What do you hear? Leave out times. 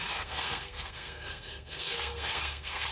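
Small paint roller rolled back and forth over a textured painted wall, spreading resin.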